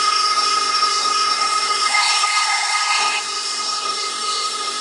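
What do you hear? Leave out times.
Carbide 3D router spindle on a Shapeoko 3 XL CNC machine running at speed with a steady high whine while its 90-degree V-bit engraves letters into pine.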